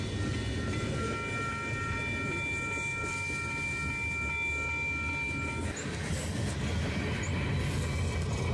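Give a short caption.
Freight train passing close by.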